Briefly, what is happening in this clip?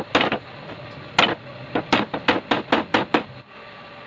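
A quick run of about fifteen sharp wooden knocks as a chair leg is driven down into its glued mortise joint.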